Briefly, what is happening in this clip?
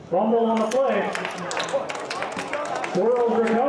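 Indistinct voices shouting and calling out at a football game, with two loud, long shouts.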